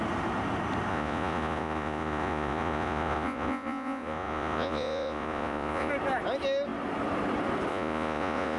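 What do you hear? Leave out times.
A GWR Class 43 HST running past at low speed, its diesel power cars and wheels making a steady loud noise.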